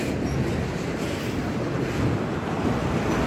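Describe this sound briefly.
Freight train of autorack cars rolling past at close range: a steady rumble of steel wheels on the rail.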